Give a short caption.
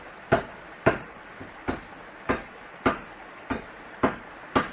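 A hand tool striking wood over and over.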